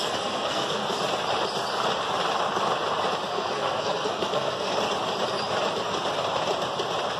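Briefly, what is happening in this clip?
Express train's passenger coaches running past at speed.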